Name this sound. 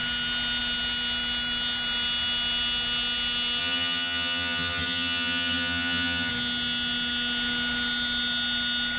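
CNC router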